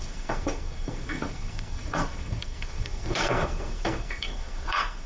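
Scattered soft taps and clicks, about half a dozen at irregular intervals, as sliced onion pieces are dropped by hand into a foil baking pan of sauce and broth; the sharpest comes a little past halfway through.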